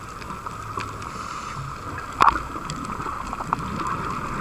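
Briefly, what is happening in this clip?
Muffled underwater sound through a camera housing: a scuba diver's regulator breathing.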